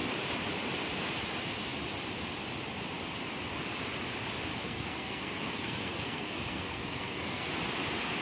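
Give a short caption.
Sea waves breaking in the shallows among rocks.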